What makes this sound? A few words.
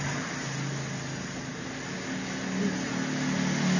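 vehicle engine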